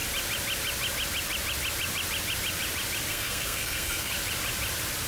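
A faint bird trill: a long, even series of short high notes, about six a second, that stops about five seconds in.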